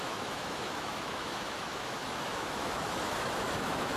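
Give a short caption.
Small waves breaking and washing up a sandy beach.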